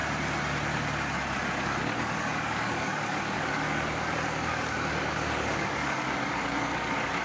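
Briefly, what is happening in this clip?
Engine of a small tracked farm carrier running steadily while the machine drives off a barge ramp onto the bank.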